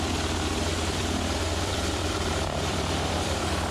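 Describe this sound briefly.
Wright R-975 nine-cylinder radial engine of a BT-15 trainer running on the ground with its propeller turning: a steady, loud drone with a strong low hum.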